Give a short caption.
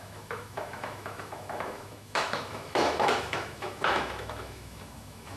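Plastic side fairing panel of a Kawasaki ZX-4RR being handled and fitted into place by hand: a string of light clicks, rubs and knocks.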